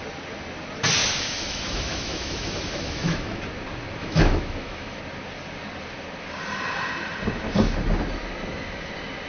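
Onboard running sound of a Nagoya Municipal Subway 2000 series car with IGBT VVVF inverter: a steady rumble and hiss of the train moving through the tunnel. A sudden hiss comes about half a second in, and sharp thumps come about four and seven and a half seconds in.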